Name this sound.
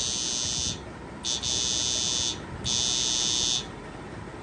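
inverter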